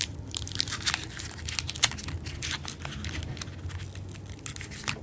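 Clear plastic wrap crinkling and crackling as it is handled around a foam-sleeved bundle, with irregular small crackles and one sharper crackle about two seconds in.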